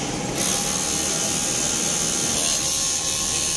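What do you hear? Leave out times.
Industrial overlock sewing machine running at speed, stitching a sleeve seam through fabric.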